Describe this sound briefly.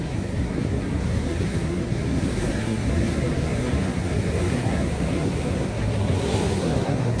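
Sea surf breaking and washing over the rocks of a breakwater, a steady rushing with wind rumbling on the microphone.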